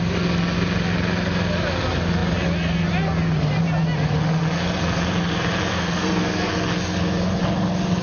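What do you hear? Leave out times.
Massey Ferguson 2805 pulling tractor's V8 diesel running at high revs under full load, dragging a weight-transfer sled.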